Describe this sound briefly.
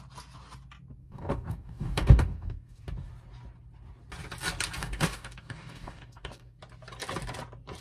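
Bundles of dry thin wheat noodles dropped and slid into a clear plastic storage container, the stiff strands clattering and rattling against the plastic in several bursts.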